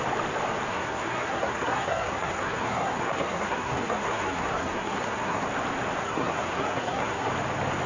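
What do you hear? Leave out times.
Shallow rocky stream flowing over stones: a faint, steady rush of water.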